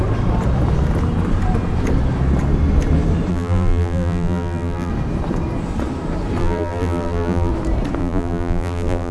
Lithuania, Vilnius, a walk
a walk through machine-free part of Ausros Vartai street
Vilnius district municipality, Lithuania, 12 September 2012, 13:05